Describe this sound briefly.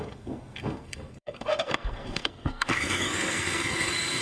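Small electric food processor blending roasted tomatoes, onions and peppers into salsa.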